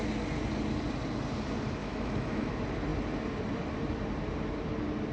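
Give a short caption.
Transport for Wales Class 197 diesel multiple unit running under power as it passes close and draws away, its diesel engines giving a steady low rumble.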